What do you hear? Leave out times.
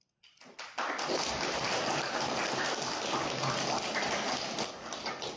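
Audience applauding.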